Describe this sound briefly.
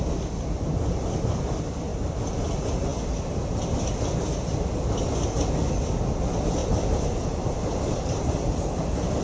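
Train of Indian Railways parcel vans rolling past at speed: a steady, loud rumble of steel wheels on the rails.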